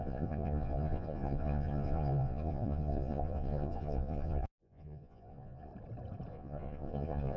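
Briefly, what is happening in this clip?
Scuba diver breathing underwater through an open-circuit regulator.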